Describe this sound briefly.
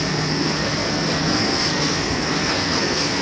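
Train running on the track: steady, loud wheel and rail noise with a constant high hiss over it.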